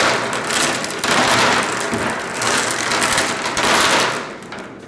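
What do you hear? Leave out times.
Flat glass decorative gems rubbed and shuffled together by hand on a wooden tabletop.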